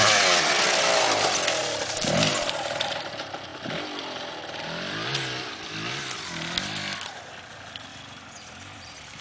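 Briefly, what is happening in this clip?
Enduro dirt bikes, a Yamaha DT 125 and an Aprilia, riding a sandy forest track, their engines revving up and down again and again.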